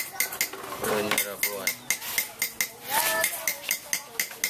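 Hammer tapping on metal in a quick, even rhythm, about four strikes a second, each with a short metallic ring.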